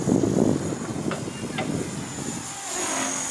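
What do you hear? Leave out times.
Electric Align T-Rex 450 RC helicopter flying: a high whine that dips in pitch a few times as the throttle changes, over the rush of the spinning rotor blades.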